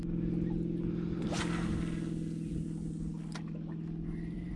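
Boat motor running steadily at an even speed, cutting in abruptly at the start.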